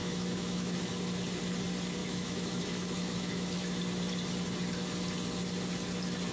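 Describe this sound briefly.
Steady hum of an aquarium system's water pump with water running through it: an unchanging low tone over a constant hiss of flowing water.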